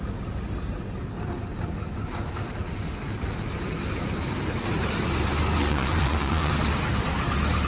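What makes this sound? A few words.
diesel engine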